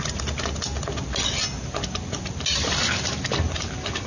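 Pot of thick chile adobo sauce simmering, with irregular popping and crackling clicks as dried chipotle chiles are dropped into it; one sharper click about two and a half seconds in.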